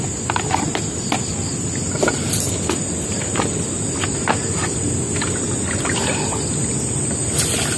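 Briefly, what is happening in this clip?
Steady high-pitched drone of insects, with scattered small knocks and clicks from a bucket, a pot and a plastic container being handled.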